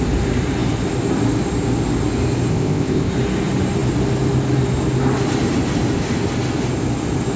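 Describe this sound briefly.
Steady, loud din of heavy industrial machinery running, with a low rumble under a humming tone that keeps breaking off and coming back.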